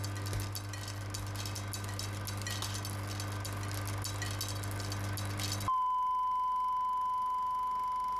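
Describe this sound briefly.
Old film or tape soundtrack noise: a steady low hum with dense crackle and scattered clicks.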